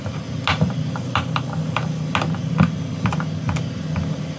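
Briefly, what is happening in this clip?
Kitchen knife cutting soft melting cheese into cubes on a wooden cutting board.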